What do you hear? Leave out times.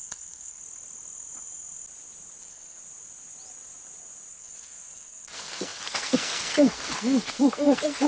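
Steady, high-pitched drone of insects in tropical vegetation.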